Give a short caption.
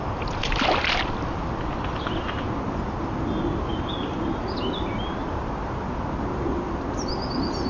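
Small birds chirping and trilling repeatedly over steady outdoor ambience at the edge of a pond.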